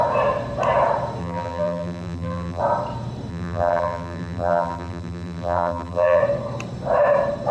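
A dog barking faintly and repeatedly, about ten short barks at uneven intervals, a little louder toward the end.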